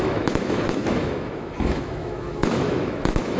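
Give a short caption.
Aerial fireworks display: about nine sharp bangs from shells bursting, several in quick pairs, over a continuous background noise.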